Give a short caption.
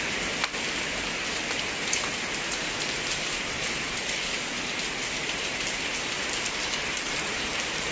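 Steady rain falling, an even hiss that keeps a constant level throughout, with a few faint ticks of drops.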